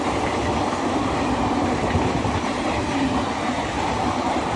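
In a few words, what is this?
train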